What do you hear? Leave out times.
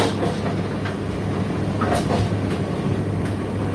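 Indesit IDC8T3 condenser tumble dryer running a drying cycle: a steady hum from the drum motor and fan, with irregular clicks and knocks from the load tumbling in the drum.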